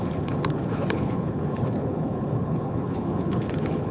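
Paper journal pages being handled and turned, a few light clicks and rustles, over a steady low roar from a home furnace running in the background.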